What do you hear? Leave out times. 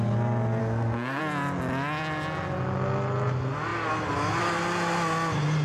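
BMW 3 Series (E46) rally car engine revving hard through a corner, its pitch rising and falling again and again with throttle and gear changes.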